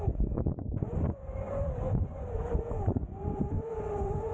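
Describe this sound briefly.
Modified Sur-Ron L1e electric dirt bike riding hard on a dirt track: the motor's whine rises and falls in pitch with the throttle, over a steady rumble of wind and tyres.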